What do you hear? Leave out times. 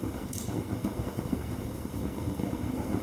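Split logs burning in a wood fireplace.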